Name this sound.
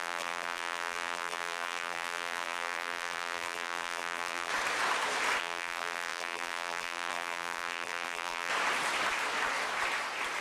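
applause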